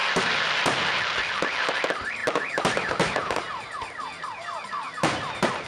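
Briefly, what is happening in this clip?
Aerial fireworks display: repeated sharp bangs of bursting shells over a dense cluster of whistling fireworks, their whistles gliding down and up in pitch like a siren.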